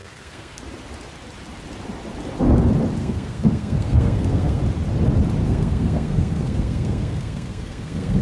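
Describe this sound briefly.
Steady rain with rolling thunder.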